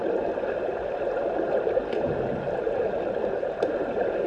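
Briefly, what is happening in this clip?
Swimming pool heard underwater through a submerged camera: a steady rushing, gurgling water noise. Scattered sharp clicks and knocks come from the underwater hockey play.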